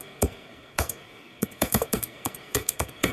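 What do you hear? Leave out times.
Typing on a computer keyboard: quick runs of key clicks.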